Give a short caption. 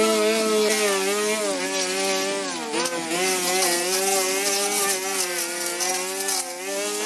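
Petrol brush cutter running at high speed and cutting tall grass, its engine pitch dipping briefly several times as it works into thick growth.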